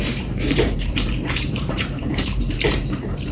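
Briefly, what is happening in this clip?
A person eating noodles.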